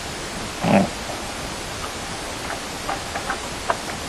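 Steady microphone hiss with a brief low sound about a second in, then a scatter of light computer-keyboard key clicks as text is typed into a web form.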